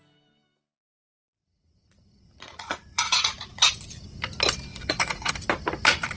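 Dishes and utensils clinking and knocking as they are handled: a quick, irregular run of sharp clinks over a low hum, starting after about two and a half seconds of silence.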